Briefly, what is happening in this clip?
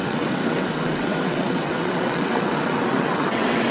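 Steady drone of engines and machinery running.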